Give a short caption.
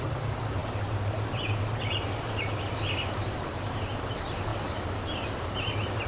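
River water flowing with a steady rush, and small birds chirping in quick clusters of short high notes throughout. A low steady hum sits underneath.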